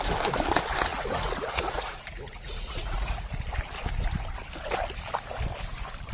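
A fish speared on an arrow thrashing and splashing in shallow water, loudest in the first second or so, then wading steps sloshing through shallow water.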